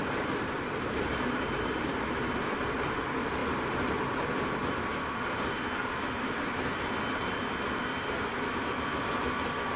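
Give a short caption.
Hokuso 7300 series electric train with a Toyo GTO-VVVF drive, heard from inside the car cruising at about 110 km/h. A steady rumble of wheels on rail, with thin steady tones that come and go.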